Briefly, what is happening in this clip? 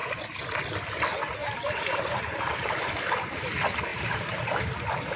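Water sloshing and splashing as people wade through shallow floodwater.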